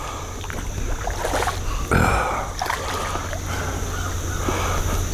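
Small hooked flathead catfish splashing and thrashing at the surface of the water, over a steady low rumble. There is one sharper splash about two seconds in.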